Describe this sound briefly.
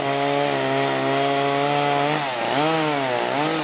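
Poulan Pro two-stroke chainsaw in a homemade chainsaw mill, running at high revs while ripping lengthwise through a big log.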